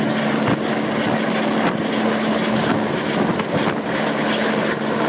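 Medical helicopter hovering just off its pad at lift-off: loud, steady rotor and turbine noise with a constant high whine on top.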